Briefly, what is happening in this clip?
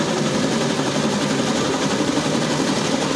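Diesel engine of a stopped passenger train idling steadily.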